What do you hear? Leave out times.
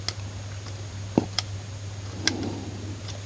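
Small screwdriver driving a screw through a transmitter's circuit board into its plastic frame: about half a dozen faint, scattered clicks of the tool and plastic parts.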